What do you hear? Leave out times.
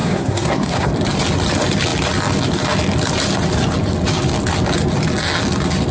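Aluminium foil crinkling as hands fold and crimp the edges of a foil packet shut, a steady run of small crackles.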